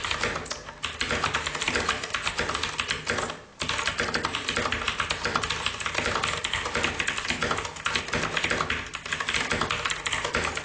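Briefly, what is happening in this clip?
Fast two-handed typing on an E-Dra EK387 Pro mechanical keyboard with Outemu blue switches and PBT double-shot keycaps: a dense, continuous stream of clicky keystrokes with a fairly solid sound.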